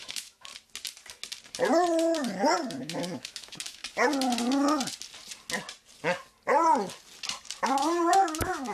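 A dog giving a run of drawn-out, wavering bark-howls, each about a second long, with two shorter ones in the middle, while pawing and lunging at the phone. Sharp clicks and scratches of paws and handling of the phone go on between the calls.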